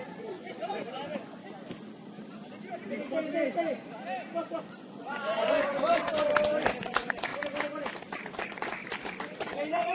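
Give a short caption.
Players' voices shouting and calling on the pitch during play, too indistinct to make out as words.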